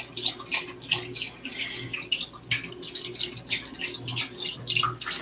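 Beef broth poured from a carton into a plastic pressure cooker pot: faint, irregular splashing of liquid.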